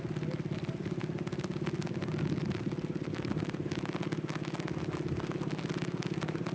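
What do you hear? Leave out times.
A motor vehicle's engine running steadily, with an even drone.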